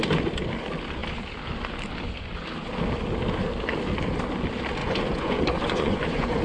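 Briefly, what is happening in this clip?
Mountain bike descending a rough trail, heard from a GoPro action camera: steady tyre rumble and wind on the microphone, with frequent rattles and clicks from the bike over the bumps.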